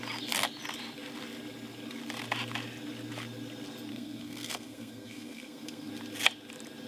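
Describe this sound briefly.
A folding knife cutting through raw cabbage on a wooden cutting board: crisp, crunchy slicing strokes in clusters, with sharp knocks of the blade on the board.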